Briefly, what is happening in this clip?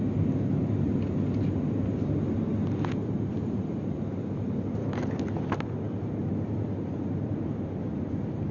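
Steady low background noise of a supermarket, with scattered short clicks and rustles from handling plastic meat trays and the phone.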